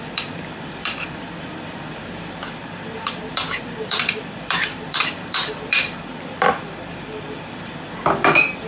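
A metal spoon and bowls clinking as chopped onion is scraped and knocked out of a small bowl into a mixing bowl: a run of sharp clinks, about two a second, in the middle, and a few more near the end.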